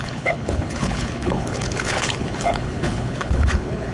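Supermarket checkout: a barcode scanner beeps briefly twice, about two seconds apart, as items are passed over it. Packages clatter and knock throughout, and there is a heavy low thump about three and a half seconds in.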